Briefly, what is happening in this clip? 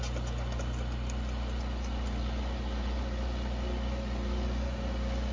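Heavy-equipment diesel engine running steadily.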